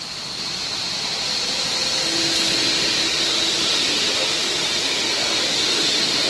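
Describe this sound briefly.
Alstom Coradia Continental (DB class 1440) electric multiple unit passing through a station without stopping.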